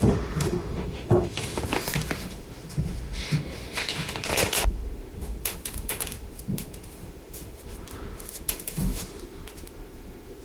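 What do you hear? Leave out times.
Plastic instant ramen packet crinkling as a dry noodle block is shaken out of it, with a few sharp light knocks as the block lands on the table.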